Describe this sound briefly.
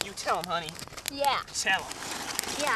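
Wood campfire crackling quietly with scattered sharp pops, with a few faint voices talking in the background.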